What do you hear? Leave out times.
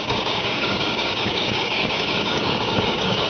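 Garden-scale model train running on outdoor track: a steady rolling and mechanical running noise from the wheels and drive, with short sharp clicks of wheels over the rails in the later part.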